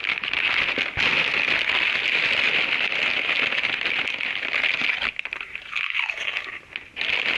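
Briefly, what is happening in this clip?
Close crunching and crinkling of a person eating a snack right at the microphone, with many small clicks.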